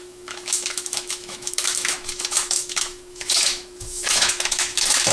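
Scissors cutting open a Lego minifigure foil bag: a run of quick, crisp snips and crinkles. Near the end the foil bag crinkles as it is tipped and shaken, and the plastic parts fall out onto the table.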